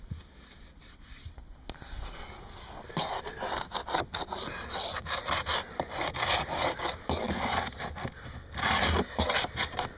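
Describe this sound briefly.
Painted wooden siding being sanded by hand: irregular rasping strokes.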